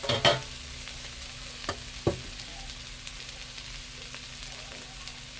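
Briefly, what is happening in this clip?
A metal spatula scrapes and clanks against a metal wok as cabbage, egg and tomato are stir-fried, over a steady sizzle.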